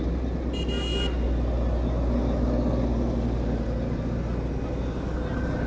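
Steady low diesel rumble from a working SANY hydraulic excavator and road traffic, with one short vehicle-horn toot about half a second in.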